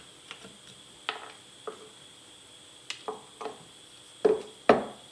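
A series of knocks and clunks from metal aerosol cans being handled and set down on a bench. Light knocks come first, and the two loudest come close together about four and a half seconds in.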